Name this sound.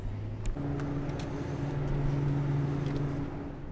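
footsteps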